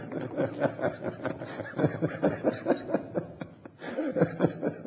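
Chuckling laughter in many short repeated bursts, with a brief pause near the end before it picks up again.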